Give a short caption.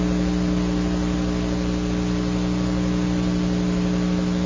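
Steady electrical mains hum with a buzzy edge and a faint hiss underneath, unchanging throughout.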